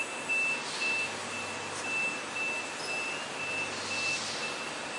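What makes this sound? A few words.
industrial vacuum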